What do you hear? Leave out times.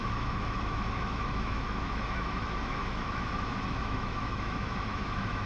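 Cessna 152's four-cylinder Lycoming engine and propeller running steadily in cruise, heard as a loud cabin drone.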